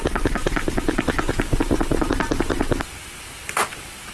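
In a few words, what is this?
stylus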